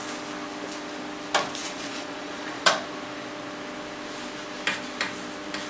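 A handful of sharp, separate metallic clicks, about five in all with the loudest about two and a half seconds in, as pliers work a wire joint on an oil-heater thermostat's terminal. A steady low hum runs underneath.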